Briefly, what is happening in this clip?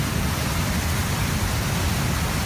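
Niagara River rapids rushing: a steady, even roar of white water with a strong low rumble.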